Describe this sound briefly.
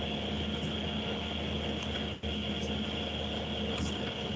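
Steady low electrical hum and hiss with a faint high-pitched whine, broken by a few faint clicks.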